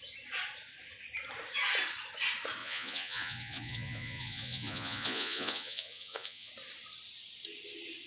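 Paratha sizzling on a hot iron tawa as oil goes on: a steady hiss with scattered small crackles, starting about a second in.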